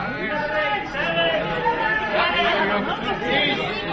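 Crowd chatter: many people talking over one another at once, calling out numbers to each other.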